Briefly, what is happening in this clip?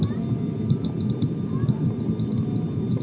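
Steady drone of engine and airflow inside an airliner cabin, heard at a window seat, with a fast, irregular high ticking over it.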